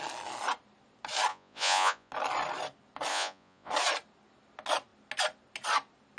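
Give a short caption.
Metal palette knife scraping across a canvas coated in wet acrylic paint.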